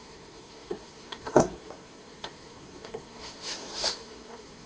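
Light, irregular clicks and ticks from hands working the feed handles of a small hobby milling machine, the loudest about one and a half seconds in and a short scrape near the end, over a faint steady hum.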